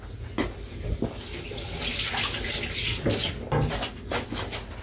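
Kitchen tap running into a sink: a faint rush of water that builds about two seconds in and eases off after four, with a few light knocks.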